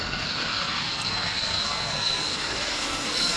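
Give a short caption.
Twin-engine widebody jet airliner passing low overhead on landing approach with its gear down.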